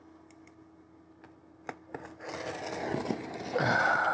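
X-Acto hobby knife with a dull blade cutting through packing tape and cardboard on a mailing box. A single click comes first, then a scratchy slicing sound builds and is loudest over the last second or so. The dull blade makes it hard going.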